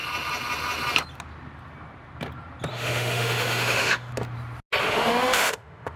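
Cordless drill/driver driving the Phillips screws of an air-filter housing lid home, its motor whirring in several short runs with pauses between.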